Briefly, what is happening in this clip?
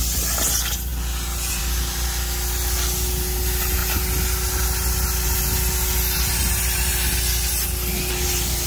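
Carpet extractor running, its vacuum motor giving a steady hiss and hum as the wand pulls water out of fabric upholstery and carpet.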